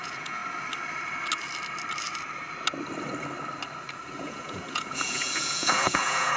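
Underwater sound of a scuba diver breathing through a regulator: a steady hiss with scattered small clicks, then a louder burble of exhaled bubbles from about five and a half seconds in.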